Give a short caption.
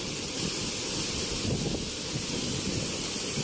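Steady rushing roar of a large waterfall pouring into its plunge pool, with wind from the falls' spray buffeting the microphone in low gusts.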